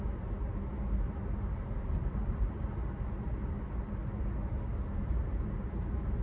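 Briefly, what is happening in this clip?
Inside the cabin of a Tesla electric car pulling away from a stop and cruising.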